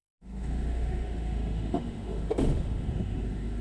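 Steady low vehicle rumble that starts after a brief silence, with a soft knock about two seconds in and a louder single thump just after.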